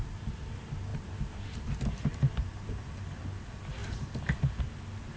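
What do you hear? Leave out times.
Sparse, irregular keystrokes and clicks on a computer keyboard and mouse over a steady low hum.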